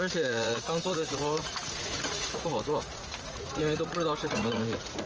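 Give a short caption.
Food sizzling on a hot flat-top griddle, with a metal spatula scraping and tapping on the plate now and then, under a man talking in Mandarin.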